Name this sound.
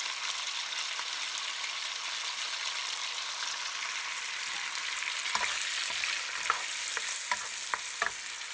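frying food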